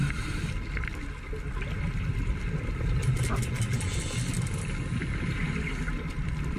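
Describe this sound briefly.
Underwater ambience through a camera's housing: a steady low drone.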